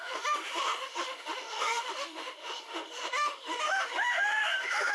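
Young chicks peeping and chickens clucking, with a rooster crowing in one long, held call from about three and a half seconds in.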